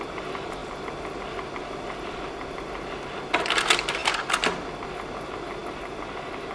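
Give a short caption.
Slide projector.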